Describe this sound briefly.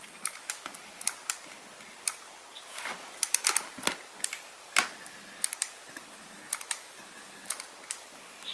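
Soldering on a circuit board.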